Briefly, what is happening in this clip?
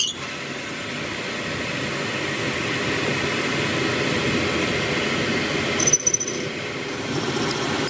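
Metal lathe running, its tool cutting inside the centre bore of a truck axle shaft flange held in a four-jaw chuck: a steady machine drone with a whine of gears.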